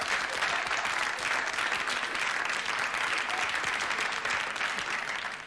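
Studio audience applauding, a dense steady clapping that fades out near the end.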